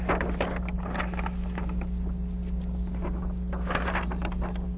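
Background of an old speech recording between words: a steady low hum and hiss, with a few faint clicks and rustles, most of them about a second in and around four seconds in.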